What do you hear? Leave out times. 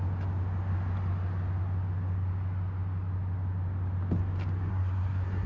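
2012 Ford F-250 pickup's engine idling with a steady low hum, with a few sharp clicks over it.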